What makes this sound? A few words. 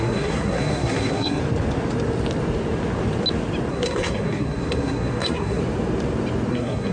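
harbour ambience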